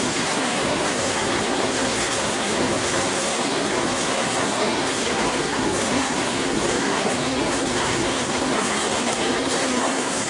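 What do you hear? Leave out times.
A double-stack intermodal freight train's well cars rolling past close by at speed: a steady, loud rumble of steel wheels on rail with repeated clacks from the trucks.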